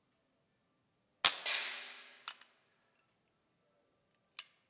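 A single shot from a BSA R10 Gold Star SE .177 pre-charged pneumatic air rifle: a sharp crack about one and a half seconds in, a second crack a moment later, and a tail that dies away over about a second. A sharp click follows near the end.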